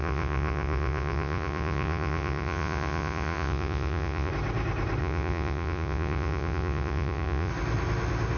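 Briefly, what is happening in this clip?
Mercedes-Benz Atego truck's diesel engine idling steadily at about 500 rpm.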